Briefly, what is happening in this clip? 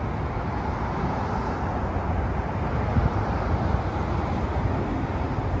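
Outdoor street ambience: wind rumbling on the microphone over steady road-traffic noise.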